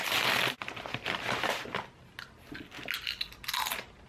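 A foil chip bag rustles briefly and stops abruptly, then kettle-cooked potato chips crunch and are chewed, with crisp bites about one second and three seconds in.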